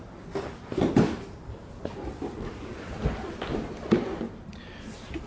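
Handling noise of latex balloons: a few soft knocks and rubbing sounds as a balloon cluster is handled and pressed into place on a balloon column.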